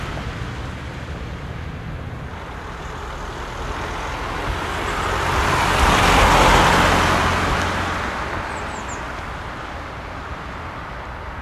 BG SaSc Car Passes Slow Speed Cars Pass Passing Berlin
Car Passes Slow Speed Cars Pass Passing Berlin
Berlin, Cars, Passes, Passing, Slow